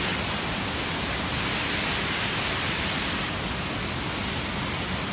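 Steady rush of whitewater in a fast creek tumbling through rocks.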